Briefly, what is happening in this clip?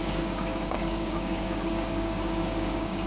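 A steady low hum with a few faint, light clicks.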